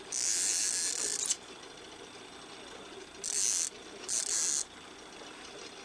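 A fishing reel's clicking drag buzzing in three bursts, the first about a second long and two shorter ones midway, as a hooked king salmon pulls line during the fight. A steady low drone runs underneath.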